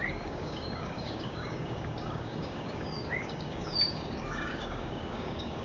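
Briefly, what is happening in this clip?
Small songbirds chirping in the background: many short, high, quick chirps scattered throughout, over a steady outdoor background rush.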